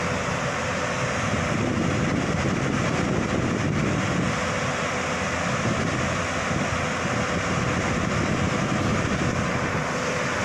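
Hyundai 215L crawler excavator's diesel engine running steadily under load as the machine tracks down off a low-bed trailer, with a steady tone held above the engine noise.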